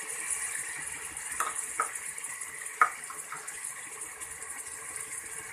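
Steady high hiss of mutton, onions and tomatoes sizzling in oil and a little water in an aluminium pressure cooker. A few light taps of a metal spoon against the pot come in the middle, the sharpest about three seconds in.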